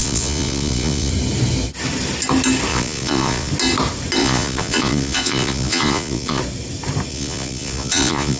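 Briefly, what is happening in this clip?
Seasoned eggplant slices sizzling as they are stir-fried, with wooden utensils clacking and scraping against the pan.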